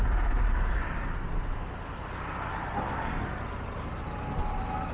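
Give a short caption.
Honda Africa Twin motorcycle on the move in motorway traffic: a steady engine drone under rushing noise.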